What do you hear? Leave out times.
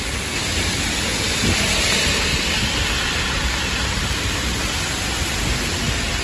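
Steady rain with wind buffeting the microphone: an even hiss over a deep rumble.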